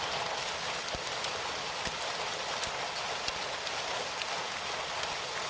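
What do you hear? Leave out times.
Heavy hail and rain falling together: a dense, steady hiss of rain peppered with many small ticks of hailstones striking the ground.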